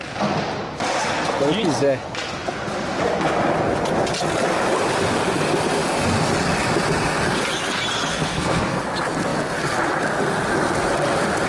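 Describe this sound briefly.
Skateboard wheels rolling on smooth concrete, with a few sharp clacks of the board being popped and landing on flip-trick attempts.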